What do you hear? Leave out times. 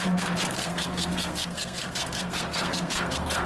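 Wood chipper running and chopping branches fed into its chute, a dense rapid clatter over a steady machine drone.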